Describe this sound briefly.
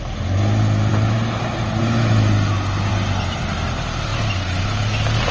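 4x4 SUV engines running and revving on a dirt and gravel off-road course, the pitch rising and falling in steps as the drivers work the throttle.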